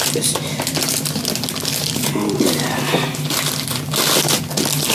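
White plastic mailing bag being pulled apart and crinkled by hand to get at a boxed headset, with louder rustling bursts near the end.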